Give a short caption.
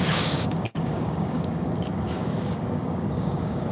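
Steady low rumble of a vehicle idling, heard from inside the car's cabin.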